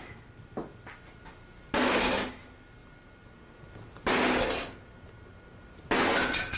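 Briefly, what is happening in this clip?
Hammer striking a VCR's casing: a few light taps.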